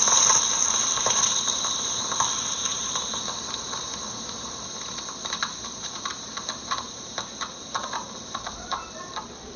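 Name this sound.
coffee machine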